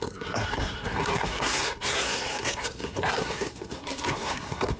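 Foam packing peanuts rustling as a hand rummages through a shipping box, with small scrapes and taps scattered through.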